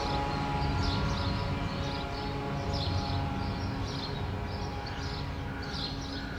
Berlin: Vermessungspunkt Maybachufer / Bürknerstraße - Klangvermessung Kreuzkölln ::: 04.07.2010 ::: 06:47